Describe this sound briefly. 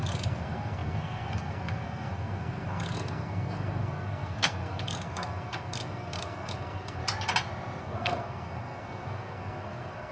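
Socket wrench turning the bolts that hold a portable generator's AVR.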